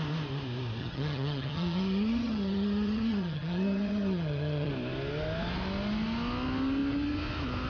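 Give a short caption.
A 2021 BMW S1000R's short-stroke inline-four engine under way, revved up and dropping back several times as the throttle is worked.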